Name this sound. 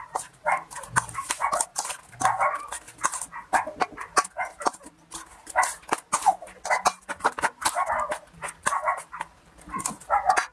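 dog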